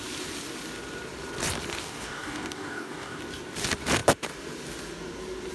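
Airblown inflatable's tornado blower fan running with a steady hum as the inflatable fills. A knock comes about two seconds in, and a short cluster of loud knocks comes about four seconds in.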